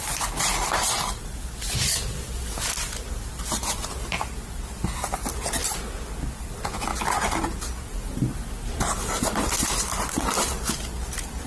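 Unpacking noises: a small cardboard box and a folded paper manual being handled and rustled, with scattered light clicks and knocks, busier in the second half.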